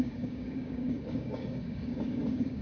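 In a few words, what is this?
train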